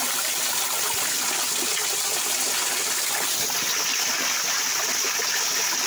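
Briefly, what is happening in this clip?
Small waterfall spilling down a rock face onto stones and into a shallow pool.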